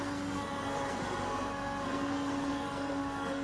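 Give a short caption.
Road milling machine's diesel engine running steadily at idle, with a strong steady droning tone over it.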